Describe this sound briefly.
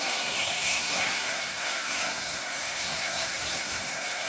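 Hair dryer blowing steadily, a rush of air with a high steady whine.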